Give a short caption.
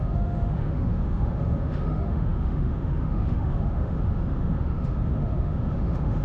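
Steady low hum and rumble of a stationary Hanshin 5500 series electric train's onboard equipment, heard from inside the cab, with a few faint short chirping tones now and then.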